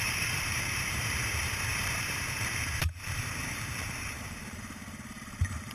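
Off-road motorcycle engine running while riding over a rough dirt trail. A single sharp knock comes about two and a half seconds in and is the loudest sound. After it the engine is quieter, and a smaller thump follows near the end.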